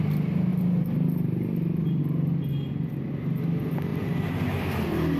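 A motor vehicle engine running with a steady low hum, rising a little in pitch and fading near the end.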